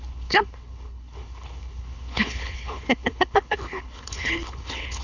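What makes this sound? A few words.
dog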